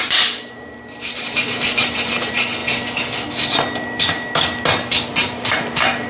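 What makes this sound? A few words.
pipe scraping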